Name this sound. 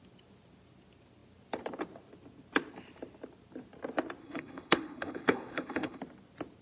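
toy game pieces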